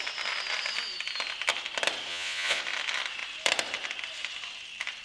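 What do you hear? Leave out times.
Aerial fireworks bursting well off in the distance.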